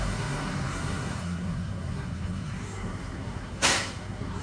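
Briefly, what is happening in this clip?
Steady low mechanical rumble.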